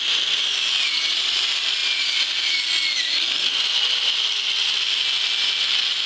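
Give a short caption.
Angle grinder running a wheel along a flux-core weld bead to clean off slag between passes.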